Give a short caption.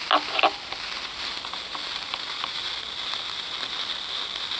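Hand-held sparkler burning with a soft, steady fizzing hiss and faint crackles.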